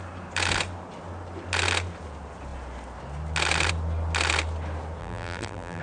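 A young lion pawing at a fir branch on snow: four short crunchy rustles, about a second apart, over a steady low hum.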